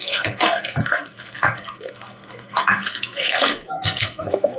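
Baseball trading cards and their plastic packaging being handled on a table: irregular light clicks and taps, with a faint low steady hum underneath.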